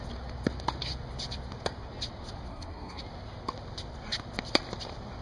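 A tennis rally on a hard court: a sharp pop of the racket striking the ball on the serve just after the start, then further racket hits and ball bounces through the point, with another loud pop about a second before the end. Between the hits come quicker, fainter ticks and scuffs of shoes on the court.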